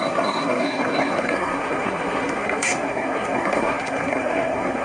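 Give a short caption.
Taro and meat curry simmering in an open pressure cooker on an induction cooktop, a steady bubbling hiss over a low hum. A steel ladle clinks against the pot a few times, and a few faint short beeps sound from the cooktop as its power is turned down from 2000 to 1200.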